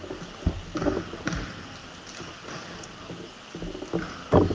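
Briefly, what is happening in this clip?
Basketball bouncing on a hardwood gym floor: a handful of separate thuds.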